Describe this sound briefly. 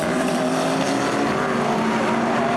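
Super GT race cars lapping a wet track, several engines heard at once, their pitch rising and falling through throttle and gear changes as they pass.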